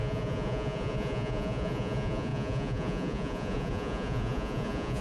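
Farm tractor driving along a road, its engine running steadily, heard from inside the cab.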